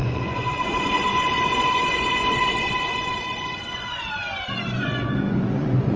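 NYC subway R142/R142A train's electric propulsion whining in several steady tones that glide down in pitch about three and a half seconds in as the train brakes to a stop. A low steady hum takes over about four and a half seconds in.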